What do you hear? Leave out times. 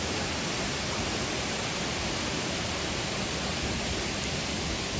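A large waterfall rushing over broad rock ledges, heard close up as a loud, steady wash of water noise.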